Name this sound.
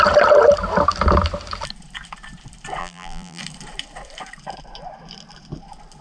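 water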